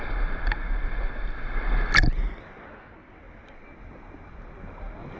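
Wind buffeting the microphone, loud for the first two and a half seconds and then cutting off suddenly, leaving a soft steady wash of small sea waves.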